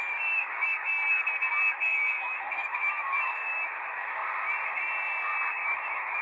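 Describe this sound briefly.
Shortwave receiver audio from a software-defined radio in lower-sideband mode on the 40-metre amateur band.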